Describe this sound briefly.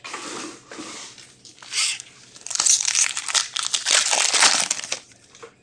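Trading-card packaging being opened: a hobby box is opened and a wrapped card pack is torn open.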